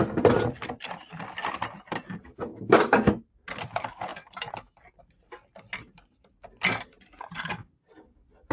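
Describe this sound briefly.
Plastic toy dishes, cups and play food clattering and knocking together as they are picked up by the handful. The knocks and rattles come in irregular clusters with short pauses between.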